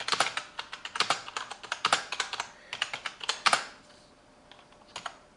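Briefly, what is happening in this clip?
Typing on a Silvercrest gaming keyboard.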